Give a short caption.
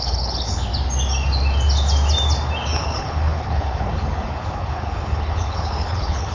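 Woodland songbirds singing and calling, a dense mix of short high chirps and trills from several birds, over a steady low rumble.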